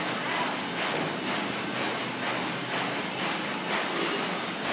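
Printing-factory machinery running with a steady mechanical clatter in a regular rhythm, with a sharper knock about a second in and a louder one about four seconds in.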